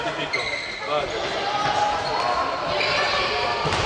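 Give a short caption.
Handball bouncing on a wooden sports-hall floor as players dribble, a few separate thuds, with high-pitched girls' voices calling out across the hall.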